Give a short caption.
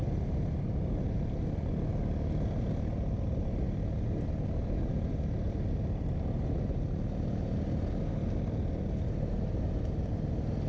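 Single-cylinder four-stroke engine of a 2014 Honda CRF250L dual-sport motorcycle running steadily at trail speed, heard from a helmet-mounted camera with heavy low rumble.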